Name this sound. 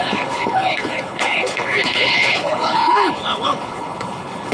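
cheering voices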